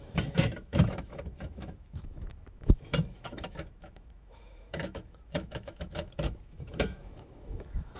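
Scattered clicks and knocks from handling the equipment and moving about, a dozen or more short sharp strikes spread unevenly, with no steady machine sound under them.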